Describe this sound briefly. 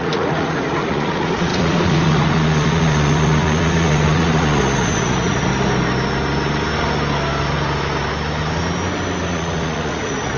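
Mercedes Unimog 404 trial truck's engine working at low revs as it crawls over rough ground, its pitch rising and falling with the throttle.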